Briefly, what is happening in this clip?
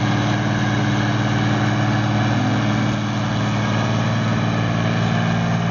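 Ford 7810 tractor's six-cylinder diesel engine running hard at a steady pitch while pulling a weight-transfer sled under heavy load.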